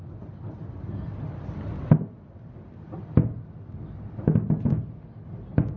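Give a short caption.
Fireworks display.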